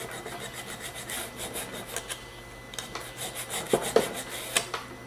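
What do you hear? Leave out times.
Small flat file scraping back and forth along the inside edge of an apex seal groove in a cast-iron Mazda 13B rotor.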